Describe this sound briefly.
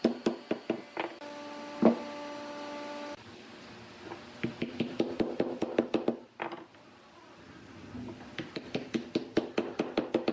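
Wooden mallet tapping wooden shape pieces down into fitted holes in a wooden block.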